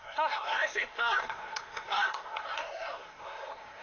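Several men shouting short calls over one another, loudest about a second in, with a few sharp knocks among them.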